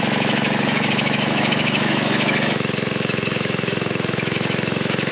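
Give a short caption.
Small petrol engine of a walk-behind engine weed cutter running steadily under load, its cutter chopping through tall grass and weeds as it is pushed along.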